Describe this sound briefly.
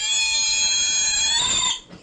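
A pig of about 18 kg squealing loudly in long, high, steady screams, three in a row with short breaks.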